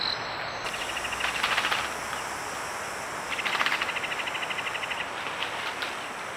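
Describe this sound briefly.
Outdoor forest ambience of small animal calls.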